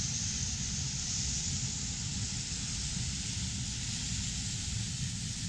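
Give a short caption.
Combine and tractor running steadily in the field.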